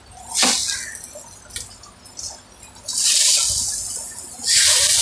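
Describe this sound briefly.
Flat metal spatula working an egg-coated roti on a hot tawa.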